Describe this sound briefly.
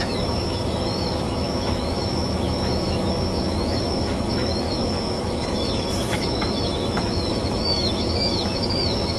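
Outdoor ambience: a steady high-pitched insect trill over a low rumble.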